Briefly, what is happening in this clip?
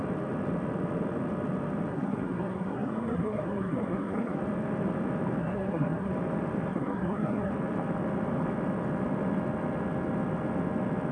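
Fresh Breeze Monster two-stroke paramotor engine and propeller running steadily at cruise power in flight, a constant drone with no change in pitch.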